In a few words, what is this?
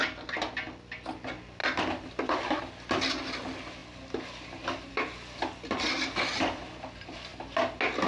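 spoon and pot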